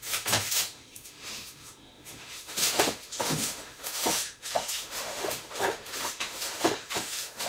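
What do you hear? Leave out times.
Paper and small craft tools being handled on a cutting mat: quiet cardstock rustling with scattered light taps and clicks, irregular throughout.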